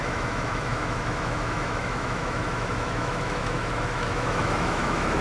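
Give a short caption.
Cummins 8.3-litre compressed-natural-gas engine of a Freightliner FL80 truck idling steadily.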